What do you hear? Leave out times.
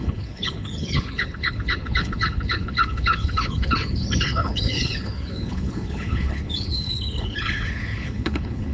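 Gulls calling again and again in short cries, several birds at once, over a steady low background rumble.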